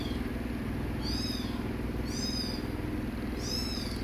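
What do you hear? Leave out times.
Small kitten mewing repeatedly.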